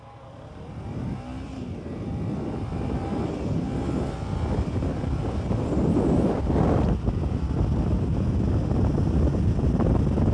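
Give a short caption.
Kawasaki Ninja 300's parallel-twin engine running low.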